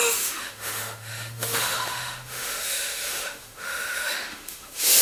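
Eating noises from two people working through spicy instant noodles: slurping and sniffing in short noisy bursts, with a longer, louder slurp near the end.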